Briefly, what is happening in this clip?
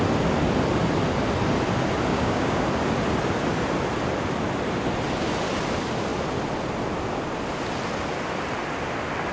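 Ocean surf.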